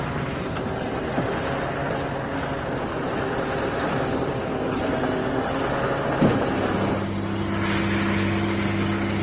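An engine running steadily; its note changes and settles about seven seconds in.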